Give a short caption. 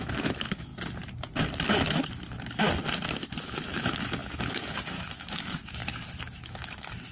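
Loud crinkling and rustling of something being handled close to the microphone.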